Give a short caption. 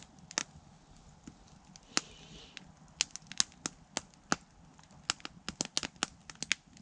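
Open wood fire crackling.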